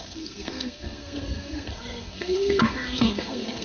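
Food frying in a cooking pot as it is stirred, with a low sizzle. Brief voices call out in the background twice, near the end.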